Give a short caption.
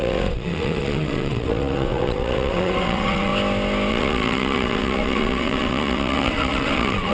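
2001 Toyota MR2 Spyder's mid-mounted 1.8-litre four-cylinder engine heard from inside the cabin, revving on track.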